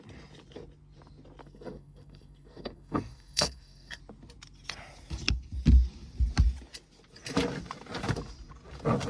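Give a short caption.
Irregular clicks, scrapes and knocks from a car seatbelt being fitted by hand: an L-shaped key working the belt's anchor bolt, metal belt hardware clinking, and plastic pillar trim being handled.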